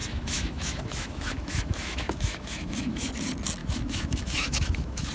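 Fingers pressing and rubbing along a rubber door seal as it is worked down onto the door frame's rail, giving a quick run of short rubbing strokes, about four to five a second.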